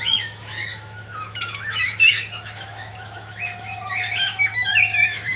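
Cockatiels chirping and squawking: many short calls overlapping, loudest about two seconds in and again near the end, over a steady low hum.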